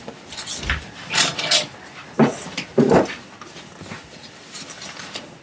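Scattered rustling and brushing noises with a couple of dull thumps, about one second and two and a half seconds in, as a person moves about the room.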